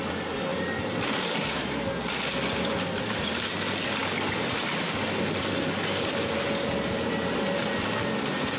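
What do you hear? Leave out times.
Volvo EC290B excavator running under load, its diesel engine and hydraulics giving a steady drone with a faint whine, while its grapple tears apart a wooden shed. Boards and debris crack and crash several times.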